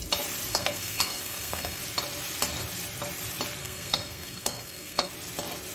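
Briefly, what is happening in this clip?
Crushed garlic and cumin sizzling in hot oil in a metal kadhai, stirred with a long metal slotted ladle that scrapes and taps against the pan.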